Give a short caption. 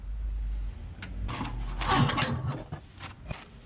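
Metal tire-changing tools clanking and rattling as they are handled.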